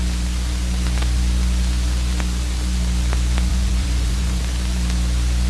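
Steady hum and hiss of an old film soundtrack, with a few faint scattered clicks; no sound from the scene itself.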